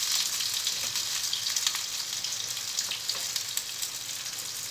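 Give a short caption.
Food sizzling as it fries in oil in a small nonstick frying pan, stirred with a metal spatula.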